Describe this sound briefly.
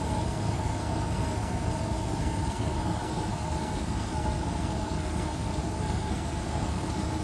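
Combine harvester running steadily while its unloading auger discharges wheat grain into a tractor trolley: a constant engine drone with a steady higher hum over it and no breaks.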